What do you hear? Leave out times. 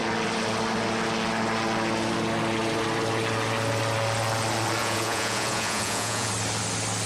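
Large military helicopter flying low overhead.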